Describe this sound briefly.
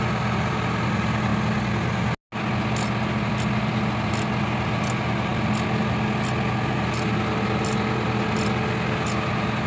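An engine idling steadily.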